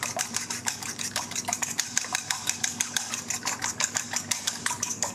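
A fork whisking eggs and milk in a mixing bowl: rapid, even clicking of the fork against the bowl, about five or six strokes a second.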